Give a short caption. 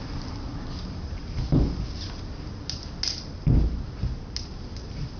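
Irregular heavy thuds and scuffs of booted feet and a body moving on a hard floor, about a dozen spaced unevenly.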